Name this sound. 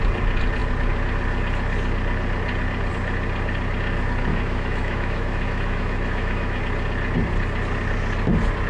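boat engine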